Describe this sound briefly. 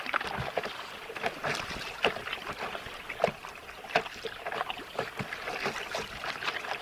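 River water rushing and splashing against a foam kayak's hull as it runs small rapids, with irregular slaps and splashes.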